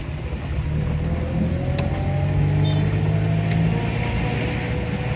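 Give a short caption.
Engine of the vehicle being ridden in, heard from inside the cabin: it picks up speed.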